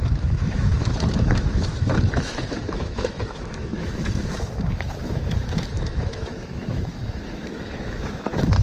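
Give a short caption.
Mountain bike ridden fast down dry dirt singletrack: wind rumbling on the microphone, tyres rolling over the dirt and the bike rattling and clicking over bumps.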